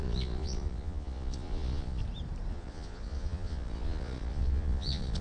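Small birds chirping: a few short, quick downward chirps near the start and another about four and a half seconds in, over a steady low rumble.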